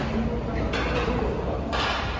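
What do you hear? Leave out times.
Busy food court ambience: many people talking in the background.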